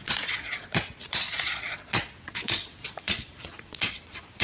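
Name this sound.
tapping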